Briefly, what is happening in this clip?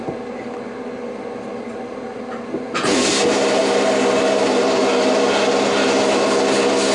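Vapor blasting cabinet blasting brake caliper slide pins and bolts in two long blasts.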